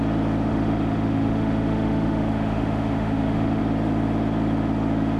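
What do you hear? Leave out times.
Mini excavator's engine running steadily at one speed.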